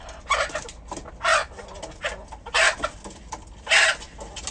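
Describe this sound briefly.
Chickens clucking on their roost.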